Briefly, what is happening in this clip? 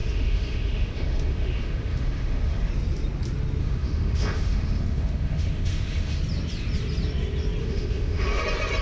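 Outdoor pond-side ambience: many short bird chirps over a steady low rumble.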